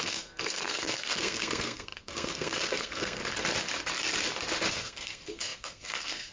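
Clear plastic wrapping crinkling and rustling in bursts as it is pulled open and off a bundle of diamond painting drill bags.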